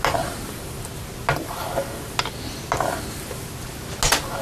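A straight razor being honed on a Naniwa water stone. There are sharp clicks, about five of them at uneven spacing, as the blade is flipped over on its spine between strokes, and a faint scrape of the edge across the stone.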